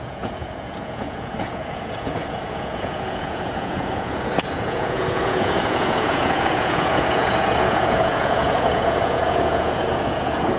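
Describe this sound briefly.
Class 150 Sprinter diesel multiple unit running past along the platform.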